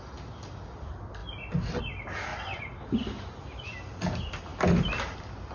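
Ice tools and boots knocking on a climbing wall's holds during a dry-tooling move: a handful of separate thuds, the loudest about four and a half seconds in, among short high chirps.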